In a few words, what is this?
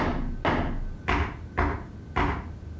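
clock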